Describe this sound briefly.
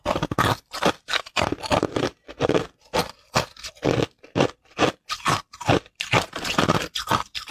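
Hard ice being bitten and chewed in the mouth, picked up close by a clip-on microphone: rapid, dense crunching and cracking that goes on almost without a break.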